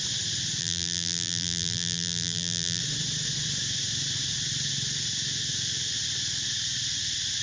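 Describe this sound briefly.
A steady chorus of insects, a high continuous drone in several layered bands.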